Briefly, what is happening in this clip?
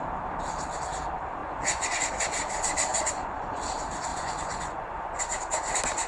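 Flat paintbrush scrubbing thinned acrylic paint across paper.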